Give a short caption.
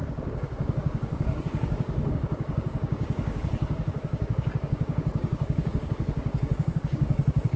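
A small motor engine running steadily.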